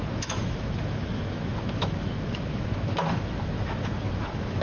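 Irregular sharp clicks and clacks, about six in all, of plastic plug-in terminal connectors and a small screwdriver being worked on the metal housing of a recloser control, over a steady low hum.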